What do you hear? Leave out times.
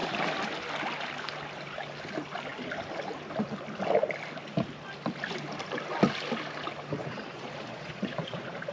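Loch-shore ambience as canoes paddle past: a steady wash of rippling water and breeze, with scattered short knocks.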